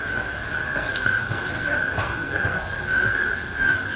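A steady high-pitched drone that swells and fades slightly, with a few faint, short high chirps now and then.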